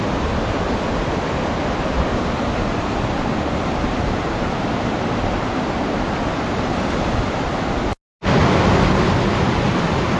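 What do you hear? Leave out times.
Fast mountain river rushing over boulders in white-water rapids, a steady rushing noise.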